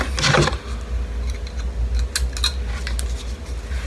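Thin galvanized steel wire being twisted tight by hand around a diecast car's base: a brief scrape about half a second in, then scattered light clicks and ticks of wire and small parts being handled.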